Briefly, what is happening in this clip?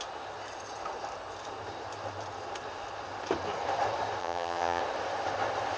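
Steady running noise of a JR East E233/E231-series suburban electric train moving along the line, with occasional short clacks of the wheels over rail joints.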